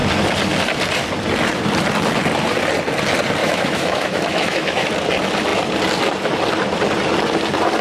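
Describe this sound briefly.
Double-shaft shredder running under load, its counter-rotating blade shafts tearing up large ton bags fed in by a belt conveyor: a steady machine hum under a constant crackle of ripping bag material.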